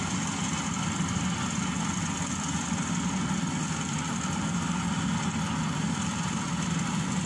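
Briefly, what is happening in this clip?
Maxxi Bimo Evo Xtreme rice combine harvester running steadily as it cuts and threshes rice, its engine and machinery making a dense, even mechanical din.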